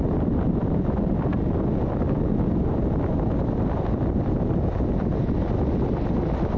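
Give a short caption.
Steady, loud wind noise buffeting the microphone, a continuous low rumble with no let-up.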